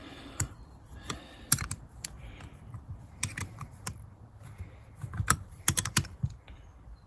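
Ratchet and combination spanner working the pivot nut of a motorcycle front brake lever: irregular sharp clicks and metal taps, bunched more densely past the middle.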